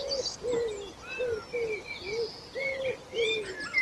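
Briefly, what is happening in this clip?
Several songbirds singing at once, a mix of high chirps, whistled phrases and fast trills.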